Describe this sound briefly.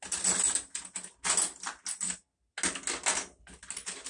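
Paper towels rustling and rubbing along washer suspension rods, with the metal rods clicking and rattling against each other and the cardboard tray in irregular bursts separated by short pauses.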